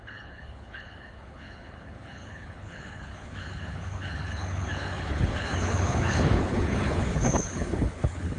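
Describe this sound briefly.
NJ Transit commuter train with bi-level coaches running into the station and braking. It grows loud as it passes, with high wheel and brake squeal.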